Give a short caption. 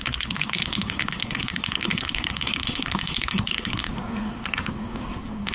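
Continuous fast typing on a TGR x Singa Unikorn mechanical keyboard with a brass plate, lubed 43 Studio Toy switches and GMK keycaps: a dense, irregular stream of key clacks.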